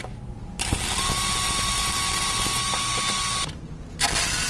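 Stick-welding arc crackling and hissing steadily in two runs: one of about three seconds, a brief break, then the arc struck again.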